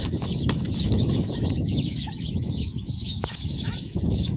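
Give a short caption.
Many small birds chirping continuously over a steady low rumble, with a couple of sharp clicks.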